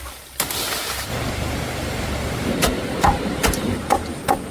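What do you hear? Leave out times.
Sharp chopping strikes.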